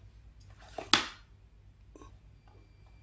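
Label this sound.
handling noise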